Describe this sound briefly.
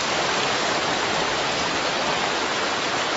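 Steady rain falling, an even hiss with no single drops or knocks standing out.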